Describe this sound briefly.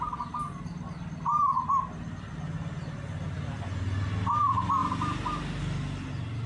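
Zebra dove (perkutut) singing.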